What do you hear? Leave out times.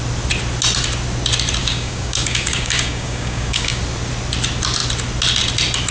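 Computer keyboard typing in quick, irregular runs of keystrokes.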